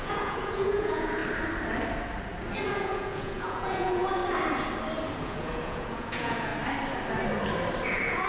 frankfurt, entrance to kunsthalle - the city, the country & me: schirn art gallery, entrance hall
entrance hall, voices and steps
the city, the country & me: september 27, 2013
Frankfurt, Germany, 27 September 2013